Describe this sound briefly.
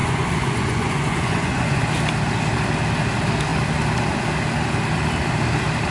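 Steady low rumble at an even level.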